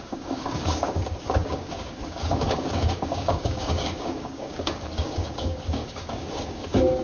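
Gloved hands and a wad of paper towel rubbing and scraping inside the rubber door seal of a front-load washing machine, working out the mold and lint buildup in its fold. Irregular soft bumps and small scratches and clicks.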